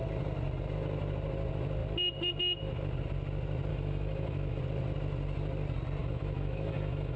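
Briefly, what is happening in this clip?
Fire truck siren rising sharply.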